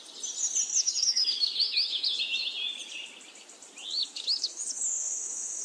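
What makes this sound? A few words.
birds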